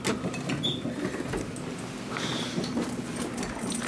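Irregular clicks, knocks and light rattling from a loaded metal luggage cart and the gear on it being handled, with a couple of brief high squeaks near the start.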